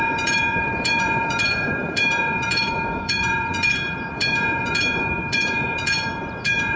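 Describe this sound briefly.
Classic mechanical level-crossing warning bell on an AŽD 71 signal, ringing with rapid, evenly spaced strokes, each leaving a clear ringing tone. It sounds while the red lights flash, warning that a train is approaching and the crossing is closed.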